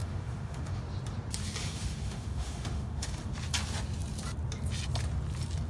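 A steady low rumble, with scattered knocks, clicks and scuffs as a heavy 20.5-25 loader tire is handled on concrete.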